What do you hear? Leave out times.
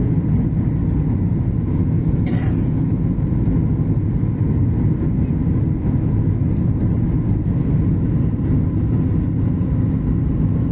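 Steady engine and airflow noise of a Ryanair Boeing 737 jet on its landing approach, heard inside the cabin at a window seat beside the engine.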